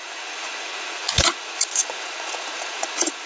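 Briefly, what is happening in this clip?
A few sharp, isolated clicks at irregular intervals: keystrokes on a computer keyboard and mouse-button clicks.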